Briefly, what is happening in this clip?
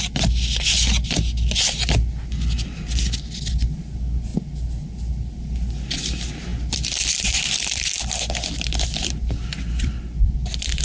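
Trading-card pack wrappers being torn open and crinkling, with cards being handled and flipped in between.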